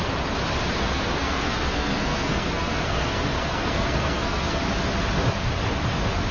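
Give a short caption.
Rushing, churning water of a river-rapids ride channel around a round raft boat, a steady hiss with wind rumble on the microphone.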